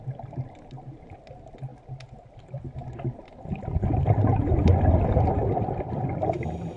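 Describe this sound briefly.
Underwater sound picked up by a submerged camera.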